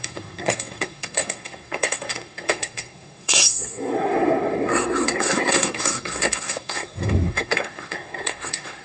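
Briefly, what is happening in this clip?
Metal hand tools clinking and tapping as a combination spanner works on the rear axle and brake fittings of a Honda Vario scooter. The sound comes as many sharp, irregular clicks with some handling noise, broken by a few short silences.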